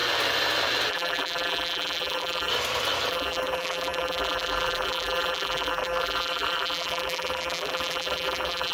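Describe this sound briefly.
Two-stage rotary vane vacuum pump running steadily under a dense crackle of Geiger counter clicks that swells and eases several times as the pancake probe is moved around a homemade electron-beam tube. The high count rate is X-rays given off where the beam strikes the tube's aluminium-foil target.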